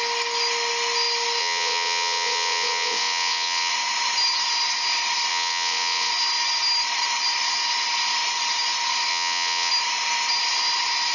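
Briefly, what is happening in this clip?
CNC router spindle running steadily while it cuts framing ribs out of baltic birch plywood: a loud, even high-pitched whine over a hiss of cutting.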